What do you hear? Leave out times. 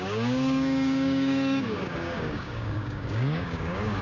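Arctic Cat Alpha snowmobile's two-stroke engine revving hard.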